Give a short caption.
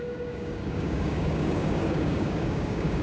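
Madrid Metro Serie 5500 electric train coming to a stand at a platform.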